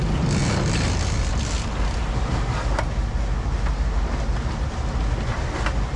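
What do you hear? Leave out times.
Sportfishing boat running during a fish fight.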